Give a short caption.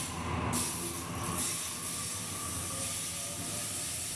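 An H-set (Oscar) double-deck electric intercity train passing close at speed, its wheels clattering rapidly over the rail joints over a steady low hum.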